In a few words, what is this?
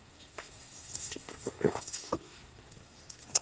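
clicks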